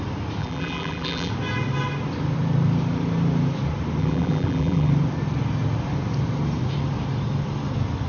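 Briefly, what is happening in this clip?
Steady low background rumble.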